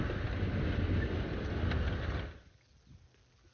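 Open safari game-drive vehicle driving on a dirt track: a low engine rumble with wind noise on the microphone. It cuts off abruptly about two and a half seconds in, leaving near silence.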